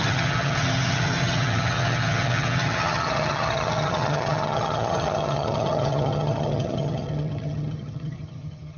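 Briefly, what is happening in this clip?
Wood lathe turning a cast epoxy-resin and sprinkle disc: a steady motor hum under the scraping of a turning tool cutting the resin, with occasional clicks.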